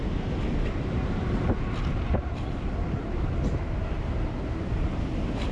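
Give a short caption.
Wind buffeting the microphone of a camera on a moving bicycle: a steady, loud low rumble with no breaks.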